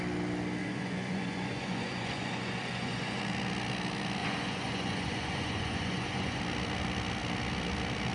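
Mr. Heater 70,000 BTU portable radiant kerosene heater starting up: its fan and burner give a steady, even rush of air as the burner lights.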